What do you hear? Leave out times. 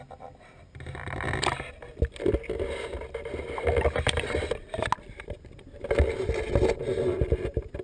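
Water splashing and gurgling around a camera as it dips underwater in a shallow stream.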